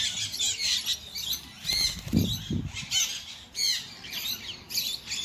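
Many small aviary birds chirping and squawking in short, high calls that overlap and come every second or so, with two low thumps about halfway through.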